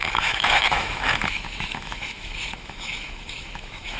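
Snow crunching and scuffing as dogs play in it: a cluster of sharp crunches in the first second and a half, then a softer steady rustle.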